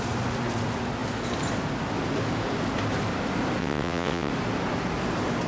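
Steady low hum and rumble of a car ferry's engines and machinery, heard from inside the ship while it is still under way during berthing.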